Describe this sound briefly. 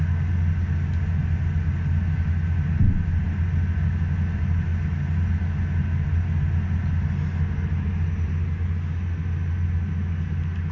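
Gas stove burning under a stainless steel wok of broth, giving a steady low rumble with a faint steady tone above it. Over it come a few light metal clinks of a spatula against the wok.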